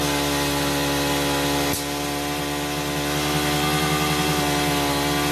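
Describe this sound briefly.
Engine of a borehole drilling rig running steadily.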